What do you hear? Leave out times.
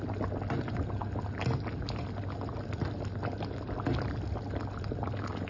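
A pot of thick bitter leaf soup with assorted meats boiling hard, a steady dense bubbling with a few sharper pops now and then.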